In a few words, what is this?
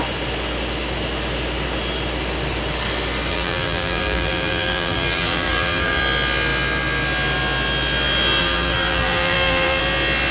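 table saw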